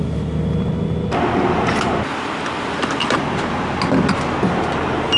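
Steady low hum of an idling vehicle, then a gas-pump fuel nozzle clacking and knocking as it is handled in a car's filler neck, several sharp clicks, the loudest about three and a half seconds in.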